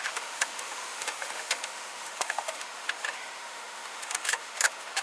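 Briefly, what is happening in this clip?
Scattered clicks, taps and knocks of wooden frame pieces and metal bar clamps being fitted and adjusted by hand.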